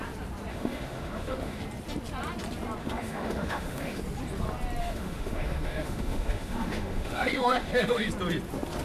luino, lago maggiore, mercato, markt, italien, marktbetrieb
Luino Varese, Italien